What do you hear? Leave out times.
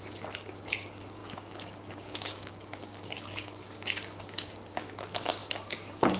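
Two people eating chilli chicken and rice by hand: scattered wet mouth clicks and smacks of chewing and biting at chicken leg pieces, with fingers scraping the paper plates, over a steady low hum.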